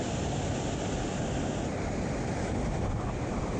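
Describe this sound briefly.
Whitewater rapids heard from a kayak on a helmet-mounted GoPro: a dense, steady rush of churning water, with splashes and wind buffeting on the microphone.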